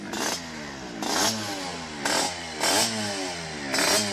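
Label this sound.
scooter engine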